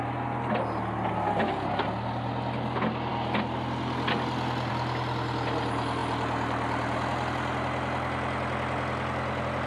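International Harvester 3500A backhoe-loader's engine running steadily. Its pitch sags briefly about two seconds in as the backhoe hydraulics are worked, and a few sharp knocks come in the first half.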